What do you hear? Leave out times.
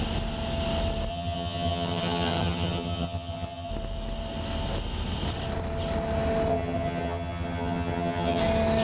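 Ship's engine machinery running with a steady hum of several pitches over a rushing drone.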